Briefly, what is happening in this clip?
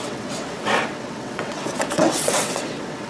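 Hands handling and turning a cardboard product box: faint rustling and scraping.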